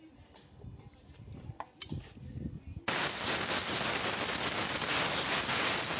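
Pneumatic tool on a compressed-air hose running at a camshaft-cap bolt hole being re-tapped in an aluminium cylinder head: a loud, steady rush of air starts about three seconds in and cuts off sharply after about three and a half seconds. Before it there are a few light metal clicks of handling.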